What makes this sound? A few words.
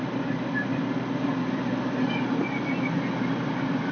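rumble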